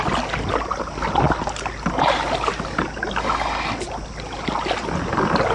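Double-bladed kayak paddle stroking through calm water: the blades splash and drip in an irregular rhythm, with a few light knocks.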